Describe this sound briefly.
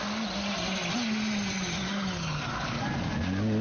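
Rally car engines revving hard, the pitch climbing and dropping with each gear change, as cars come past one after another on a wet tarmac stage. One of them is a Ford Fiesta rally car. There are about three loud passes, with short lulls between them.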